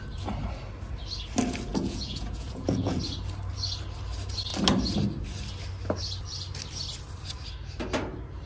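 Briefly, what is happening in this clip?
Scattered clicks and light knocks of hand work on a Ford 2N tractor's front-mounted distributor as the coil, spark plug wires, cap and rotor are taken off.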